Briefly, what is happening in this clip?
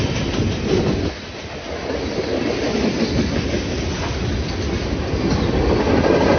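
Cars of a passing freight train rolling by, the wheels clicking over the rail joints.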